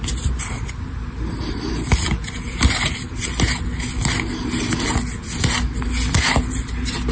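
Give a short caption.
Baseball trading cards being flipped one at a time through a hand-held stack.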